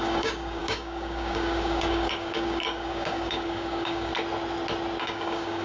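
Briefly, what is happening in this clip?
Hand hammer striking a red-hot wrought-iron bar on the anvil, bending it around a square bar to form a collar.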